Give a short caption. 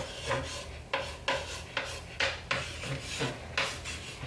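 Chalk writing on a small framed chalkboard: a run of short, irregular scratching strokes.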